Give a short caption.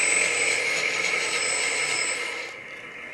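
1/14 scale LESU hydraulic RC road roller in operation: a steady high whine runs throughout.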